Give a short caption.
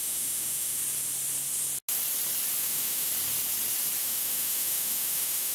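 Ultrasonic cleaning bath running, its transducer driving the water: a steady, high hiss of cavitation.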